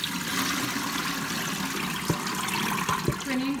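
Water running steadily from a kitchen tap as jarred grape leaves are rinsed in a metal bowl over a colander. There are two light knocks in the second half.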